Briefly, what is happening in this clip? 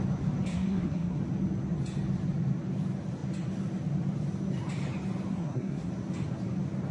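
Automatic spiral paper-tube production line running.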